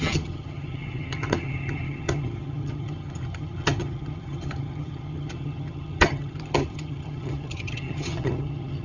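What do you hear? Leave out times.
Scattered clicks and knocks of small plastic and metal hardware being handled as clips and washers are fitted onto a hood bug deflector.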